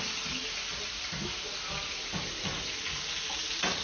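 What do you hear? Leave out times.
Sausages sizzling in a frying pan: a steady hiss.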